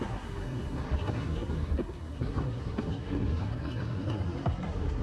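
Puffing Billy narrow-gauge steam train running, a steady rumble with the clicking of wheels over the rails. Near the end the locomotive's whistle starts to blow.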